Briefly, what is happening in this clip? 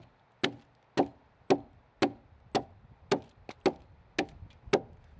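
Hand axe chopping into a timber log, cutting out a notch.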